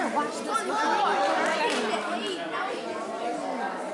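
Overlapping chatter of several voices, adults and children talking at once, with no single clear speaker.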